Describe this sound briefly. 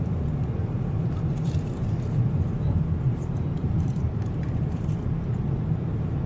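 Steady low cabin drone of a Boeing 777-300ER in flight, engines and airflow. A few faint clicks and rustles from the snack packaging being handled on the tray table.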